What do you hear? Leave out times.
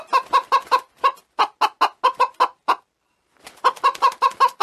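Chickens clucking in quick runs of short clucks, broken by a few short pauses.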